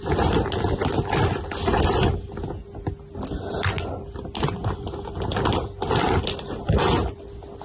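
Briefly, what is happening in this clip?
Things being handled and rummaged close to the microphone: irregular clicking, tapping and rustling, with a few sharper knocks. A faint steady hum sits underneath.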